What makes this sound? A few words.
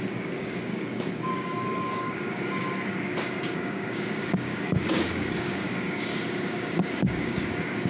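car wash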